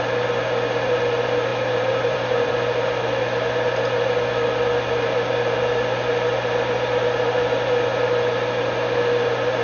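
A small motor running steadily: a constant hum with a held tone through it.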